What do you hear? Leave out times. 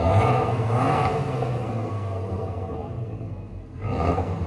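Abarth 595 Competizione's turbocharged four-cylinder idling high and steady after a cold start, through the stock Record Monza exhaust.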